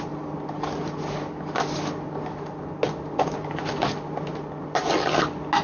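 A knife scraping and clicking as it slices along the packing tape on a cardboard box, in short separate strokes. Near the end comes the loudest part, cardboard and tape rustling as the box is pulled open.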